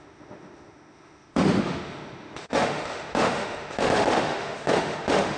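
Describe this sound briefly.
A series of sharp outdoor bangs, each echoing away.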